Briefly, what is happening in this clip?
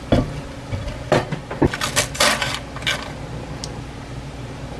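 Sharp knocks and clicks from chopsticks and an air fryer basket being handled.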